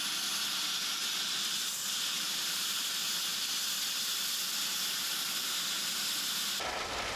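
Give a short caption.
ADAC rescue helicopter's twin turbines giving a steady high whine and hiss with its rotors turning.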